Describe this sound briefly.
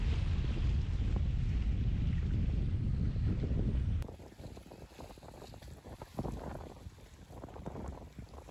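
Wind buffeting the camera's microphone.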